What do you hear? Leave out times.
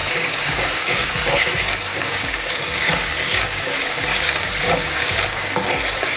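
Sauce with whole garlic cloves and sugar sizzling in a hot pan while a wooden spoon stirs it, with a few light knocks of the spoon against the pan.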